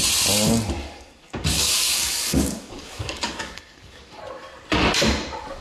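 Kitchen faucet turned on and off, water splashing into a stainless steel sink in two runs of about a second each, then a brief, louder gush near the end.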